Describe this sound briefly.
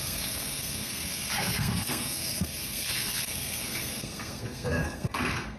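Pots, pans and dishes clattering and knocking as a dishwasher is loaded.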